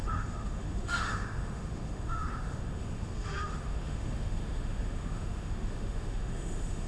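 A crow cawing four times, short harsh calls about a second apart, over a steady low rumble.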